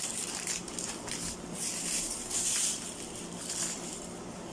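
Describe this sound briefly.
Clear plastic garment bags crinkling and rustling in irregular bursts as clothes are pulled out and handled.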